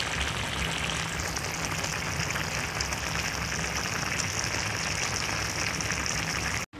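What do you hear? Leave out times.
Apple-snail curry sizzling and bubbling in a wok, a steady crackle of many fine ticks as the sauce is cooked down almost dry.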